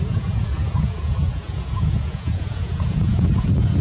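Wind buffeting the microphone outdoors: a low rumble that rises and falls.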